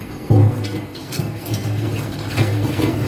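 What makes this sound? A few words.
kitchen sink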